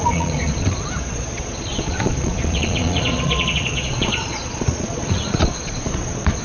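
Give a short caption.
Steady, high-pitched insect chorus shrilling without a break, with short chirps over it early on and a few sharp clicks.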